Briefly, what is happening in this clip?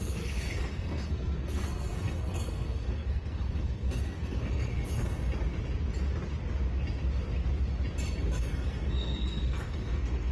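Freight train cars rolling past: a steady low rumble of steel wheels on rail with rail-joint clicks, and brief high wheel squeals now and then.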